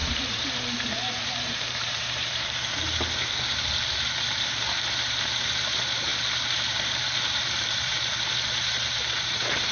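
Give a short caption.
Hamburger patties frying in their grease in a cast-iron skillet, a steady sizzle.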